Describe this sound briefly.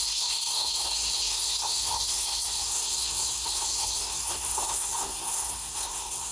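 Breville Oracle BES980 steam wand steaming and frothing milk in a stainless jug: loud hissing with fine crackling as air is drawn into the milk near the surface to make foam.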